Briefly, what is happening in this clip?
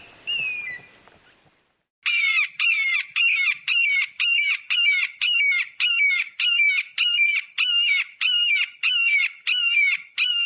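Eagle calls, several recordings in a row: series of short, high cries, one series heard over a steady background hiss.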